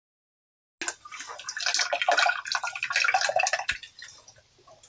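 Water splashing and dripping. It starts about a second in and is busiest for the next three seconds, with a single knock just before it dies down to a few faint drips.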